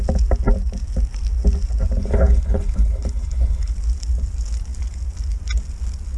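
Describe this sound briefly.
Wind buffeting the microphone as a steady low rumble, with scattered clicks and knocks over it.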